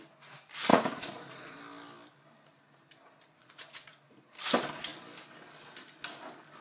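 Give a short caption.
Two Metal Fight Beyblades, Basalt Horogium 145WD and Killer Beafowl UW145EWD, launched into a clear plastic stadium.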